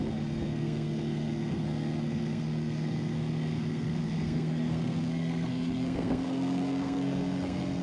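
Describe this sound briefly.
Motorcycle engine running under way, over a steady rush of wind and road noise.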